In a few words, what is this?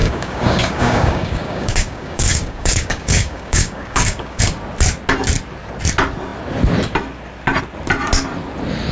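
pepper mill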